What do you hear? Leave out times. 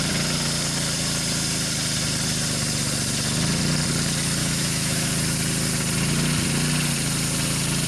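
Homemade portable sawmill: a Honda GX270 single-cylinder four-stroke engine drives a carbide-tipped circular saw blade ripping through a log, with a steady engine drone under a high-pitched cutting hiss.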